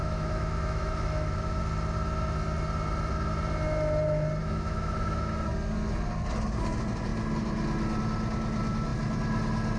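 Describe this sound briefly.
Kubota B2650 compact tractor's diesel engine running steadily at working speed.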